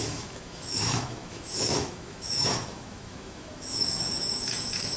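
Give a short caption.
Electric drive motors of an RC tracked vehicle whining at a high, steady pitch. They come in four short bursts of throttle with knocks from the plastic tracks.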